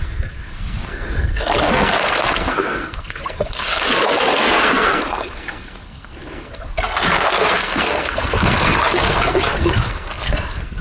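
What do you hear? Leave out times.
Water splashing and sloshing as a hooked wels catfish thrashes at the surface, in several irregular bursts.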